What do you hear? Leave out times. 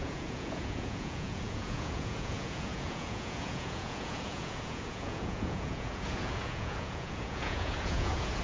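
Thunderstorm: a steady rushing noise with repeated cracks and rolling rumbles of thunder.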